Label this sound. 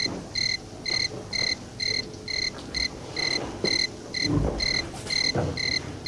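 cricket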